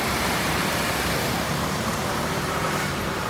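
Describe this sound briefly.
Street traffic running steadily.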